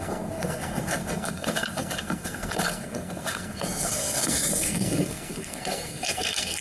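Small clicks and light scraping as a Torx screw is threaded by hand into the back of a steering wheel, fingers and metal rubbing against the plastic trim, with a longer rustle about halfway through.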